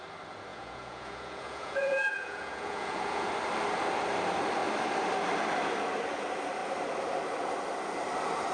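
JR Freight EF66 electric locomotive running light without wagons: a short blast on its horn about one and a half seconds in, then the noise of the locomotive passing through the station, rising and staying loud.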